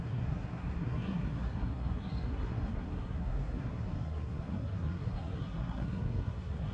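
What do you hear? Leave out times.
Steady city street traffic: motorcycles, cars and buses running along a rain-wet road.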